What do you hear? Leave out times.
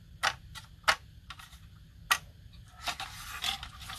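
Handling noise from a plastic 1:32 RC toy tank being turned over in the hands: a few sharp clicks and some rubbing of plastic.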